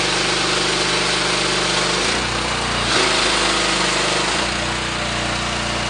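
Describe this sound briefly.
Small gas engine on a seed tender running steadily, driving the belt conveyor that carries seed up into the planter box.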